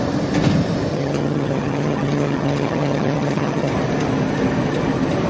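Automatic napkin production and packing line running at a steady speed of about 1000 sheets a minute: a steady machine hum with a few faint clicks near the start.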